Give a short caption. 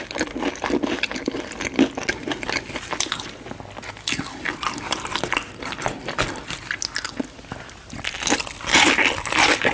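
Close-miked chewing and crunching of crispy battered fried fish and thick-cut fries: a dense run of crackly bites and chews.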